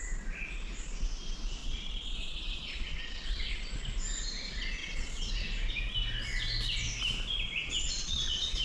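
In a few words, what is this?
songbird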